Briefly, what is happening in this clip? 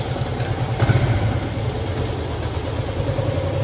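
Yamaha Sniper 150's single-cylinder four-stroke engine running at low speed, rising and falling a little.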